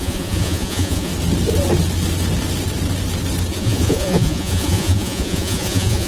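Steady low rumble of a car driving in the rain, heard from inside the cabin: engine and tyre noise on a wet road under an even hiss of rain on the glass.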